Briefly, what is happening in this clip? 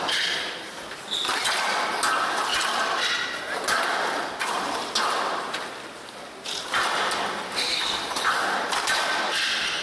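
Squash rally on a glass court: the ball cracks off rackets and walls at irregular intervals, with the players' shoes squeaking on the court floor between shots, in a reverberant hall.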